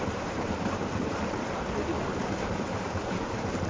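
Steady wind noise on the microphone: an even, low hiss with no distinct events.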